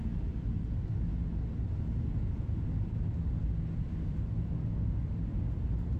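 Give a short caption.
Cabin noise of a Chevrolet 4500 ARBOC SOF 27 shuttle bus on the move: a steady low engine-and-road rumble, with a few faint clicks and rattles.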